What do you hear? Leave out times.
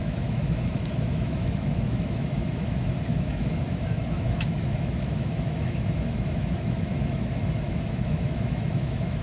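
Steady low rumble inside the cabin of a McDonnell Douglas MD-88 airliner descending on approach: rushing airflow and its rear-mounted Pratt & Whitney JT8D turbofans. A faint steady high whine sits above it, with a few light clicks.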